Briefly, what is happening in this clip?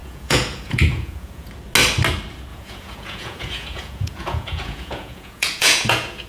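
Handheld metal single hole punch snapping through a paper card.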